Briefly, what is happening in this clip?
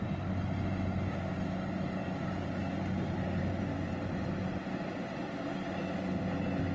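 Kubota combine harvester running at work: its diesel engine and harvesting machinery make a loud, steady drone.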